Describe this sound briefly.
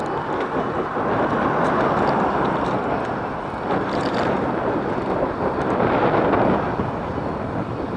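Wind buffeting the microphone of a moving bicycle's camera, mixed with tyre noise on rough asphalt.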